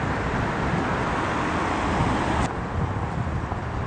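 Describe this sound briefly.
Outdoor street ambience: steady traffic noise with wind on the microphone.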